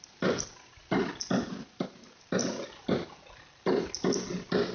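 Pen strokes on a whiteboard as numbers are written: about eight short, sudden scrapes and taps at an uneven pace, each dying away quickly.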